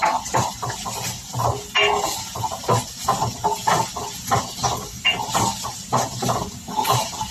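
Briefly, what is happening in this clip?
Minced garlic and ginger frying in hot oil in a ceramic-coated pan: an irregular crackling sizzle with many quick pops, and a plastic spoon stirring and scraping in the pan.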